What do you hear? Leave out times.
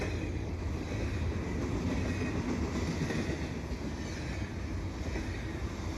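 Freight cars rolling past close by: a steady rumble of steel wheels on rail with repeated clicks as the wheels cross rail joints. Double-stack container well cars give way to boxcars.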